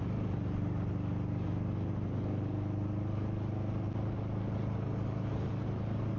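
Motorcycle engine running steadily at expressway cruising speed, with wind and road noise.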